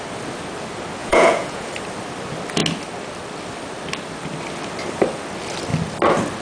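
Bars of handmade soap set down and shifted on an acrylic soap cutter, knocking against the plastic. There are two sharp knocks, about a second in and about six seconds in, with a quick double tap and a few lighter taps between.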